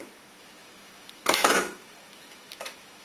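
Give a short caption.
Handling noise on a wooden tabletop: about six short knocks and rustles as small fabric squares and a pair of metal scissors are picked up and set down.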